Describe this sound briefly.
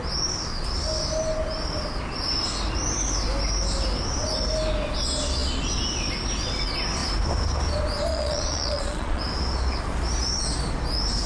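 Wild birds chirping and singing.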